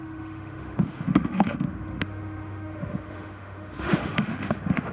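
Construction-site noise inside an unfinished building: a steady low machine hum, with two bursts of sharp knocking and clattering, one about a second in and another near four seconds.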